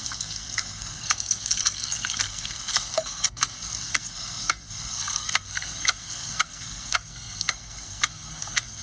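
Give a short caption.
Wet food being worked by hand: liquid squelching and splashing as grated coconut is squeezed and a marinade is mixed in a metal bowl.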